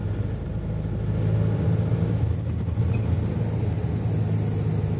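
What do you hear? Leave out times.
Steady low rumble of a moving car's engine and tyres on the road, heard from inside the car, swelling and easing slightly as it drives.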